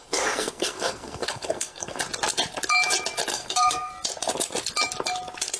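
Close-up wet eating sounds from a spicy braised fish: a sucking slurp at the start, then chewing with many sharp smacks and clicks. Short, clear ringing tones come in a few times after the middle, chopsticks touching the brass bowl.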